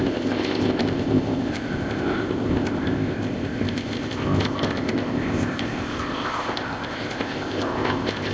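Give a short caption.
Giant Talon 4 mountain bike being ridden on a dirt trail: steady rolling noise with a low hum, and frequent sharp clicks and rattles as the bike goes over bumps.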